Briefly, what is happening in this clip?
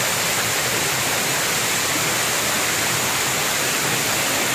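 Steady rush of water from a waterfall and the fast, shallow rocky stream below it, an even hiss with no breaks.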